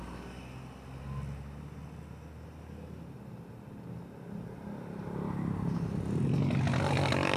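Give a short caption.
Riding a motorcycle through city traffic: its engine running under a steady low rumble of road noise.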